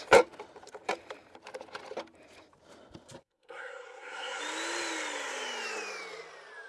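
Metal clanks and knocks of a folding rolling saw stand being set up during the first three seconds, the loudest about half a second in. Then the Evolution S355MCS 14-inch metal-cutting chop saw's motor runs briefly, its whine rising to a peak and then falling away over about three seconds as it winds down.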